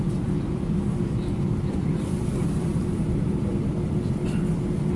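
Cabin noise of an Airbus A320 taxiing, heard inside the cabin: the jet engines at low taxi thrust giving a steady drone and hum over a low rumble.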